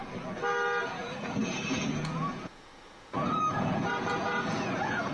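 Street sound from a phone video of a blast site: a car horn sounds briefly about a second in, over traffic noise and voices. The sound cuts out briefly near the middle, then the horn-like tones and voices return.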